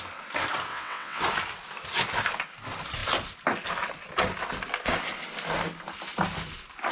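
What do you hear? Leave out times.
Footsteps crunching irregularly on gravel and rubble, with scuffs and knocks, inside a concrete tunnel.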